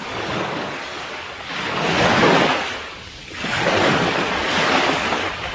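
Ocean surf: waves washing in and drawing back, the rush of water swelling and fading every second and a half or so.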